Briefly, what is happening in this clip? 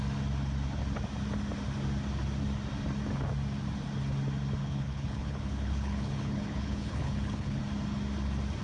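High-speed passenger ferry's engines running at cruising speed, a steady low drone over the rushing noise of the wake and wind.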